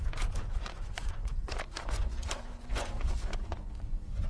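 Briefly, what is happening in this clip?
Aluminium stepladder knocking and rattling as it is handled and set up, a string of irregular sharp knocks over a steady low rumble.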